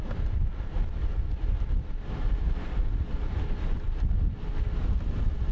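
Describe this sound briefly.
Wind buffeting the microphone of a camera on a moving bicycle: a loud, uneven low rumble that keeps going, with no engine or voice in it.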